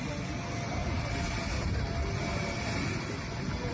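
Steady outdoor background noise with irregular low rumbling, typical of wind buffeting the microphone.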